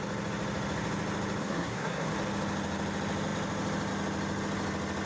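A bangka (outrigger fishing boat) engine running steadily while the boat is underway: a loud, constant drone with rapid, even firing pulses.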